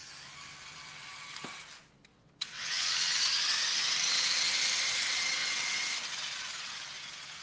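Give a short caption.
Spinning bar blade of a Lego Technic battlebot, driven by two Lego RC motors.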